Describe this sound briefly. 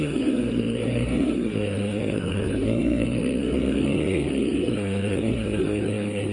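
KTM enduro motorcycle engine being ridden hard on a rough dirt track, its pitch rising and falling again and again with throttle and gear changes, with occasional clatter from the bike over bumps.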